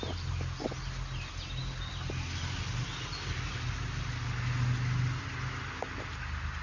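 Hens foraging for popcorn on a lawn, making faint short clucks, with a few sharp ticks. Under them runs a low rumble that swells through the middle and eases near the end.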